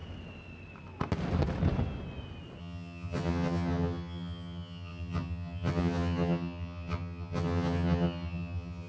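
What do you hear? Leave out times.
Daytime fireworks display.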